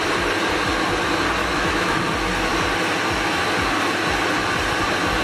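Shark upright vacuum cleaner running steadily: an even motor-and-airflow noise.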